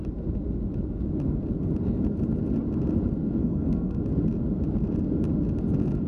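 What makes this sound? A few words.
airliner cabin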